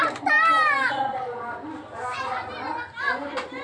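Children's voices calling out and chattering, with one loud high-pitched child's cry that falls in pitch about half a second in.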